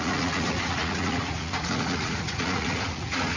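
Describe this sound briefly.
Rotating sand-frying drum for kerupuk pasir turning with a steady machine hum, with many short clicks and rattles as the hot sand and crackers tumble inside and a wire scoop works in the drum.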